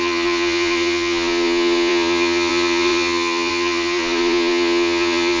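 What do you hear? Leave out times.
CNC milling cutter taking a heavy cut in hard metal on a machining center: a steady whine of the cutter in the cut over a hiss of spraying chips, holding even throughout.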